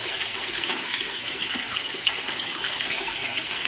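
Spring water running steadily below a ledge: a continuous, even rush of flowing water.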